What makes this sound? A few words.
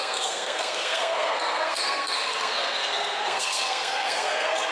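basketball game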